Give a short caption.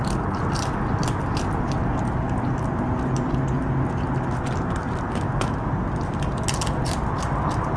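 Skunk eating cat food from a metal bowl close to the microphone: irregular crunching and clicking of chewing.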